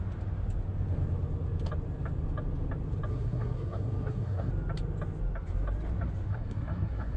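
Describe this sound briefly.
Scania R520 truck's diesel engine running under way, with road noise. The engine pitch shifts up and down now and then.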